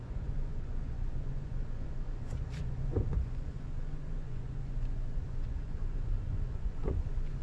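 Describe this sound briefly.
Toyota Tacoma pickup heard from inside the cab while driving slowly on a dirt trail: a steady low engine and road rumble.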